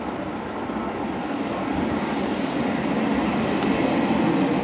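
A passing vehicle's steady rumble that slowly grows louder, with a couple of faint clicks near the end.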